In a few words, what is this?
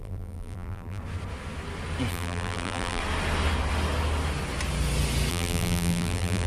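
vehicle engine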